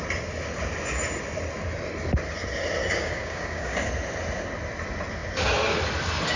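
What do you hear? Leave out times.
Train of tank cars rolling past: a steady low rumble of wheels on rail.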